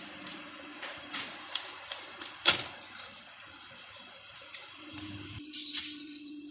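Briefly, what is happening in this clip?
Kitchen handling noises: a cluster of crackles and clicks.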